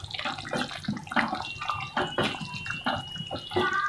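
Wooden spatula stirring a potato curry in a nonstick pan: irregular scrapes and light knocks against the pan, with the wet sloshing of the gravy.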